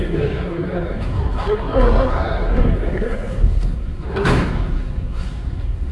cologne, maybachstrasse, freie tankstelle, beladungen
nachmittags beim beladen eines lkw im halligen innenbau einer freien tankstelle, ein parkendes fahrzeug, männerkonversationen
soundmap nrw: social ambiences/ listen to the people - in & outdoor nearfield recordings
28 August 2008, ~09:00